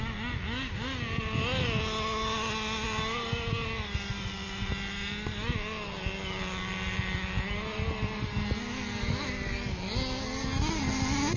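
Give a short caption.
Radio-controlled car's motor running as it is driven across grass, its pitch rising and falling again and again with the throttle.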